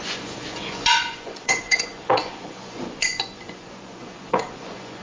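A spoon clinking against a glass salsa jar as salsa is scooped out: about seven sharp, irregular clinks, a few of them ringing briefly.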